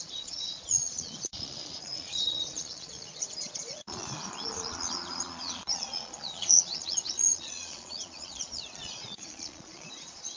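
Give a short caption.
A busy chorus of small songbirds, with many short, high chirps and twitters overlapping throughout.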